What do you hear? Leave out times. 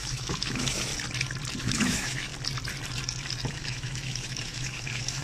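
Beef and potato curry sizzling and bubbling in a pot as it is stirred with a wooden spatula, the thick spiced sauce being cooked down (kosha), with small wet clicks and squelches.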